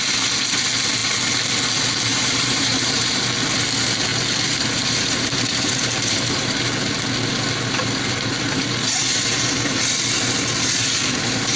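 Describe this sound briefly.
Steady sizzling hiss from a stainless steel pot of chicken, potatoes and carrots cooking on the stove.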